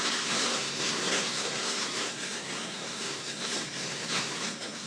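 A steady, even hiss that runs without a break.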